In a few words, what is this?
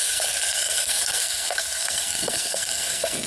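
frying pan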